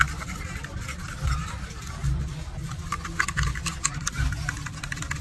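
A metal utensil stirring and beating a raw egg in a small glass bowl: soft scraping at first, then quick rapid clinks against the glass from about halfway in. A low steady rumble runs underneath.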